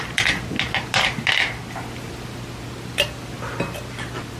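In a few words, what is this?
spoon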